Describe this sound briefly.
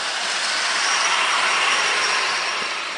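Boeing 787-8 Dreamliner's twin turbofan engines at takeoff thrust as the airliner lifts off and passes.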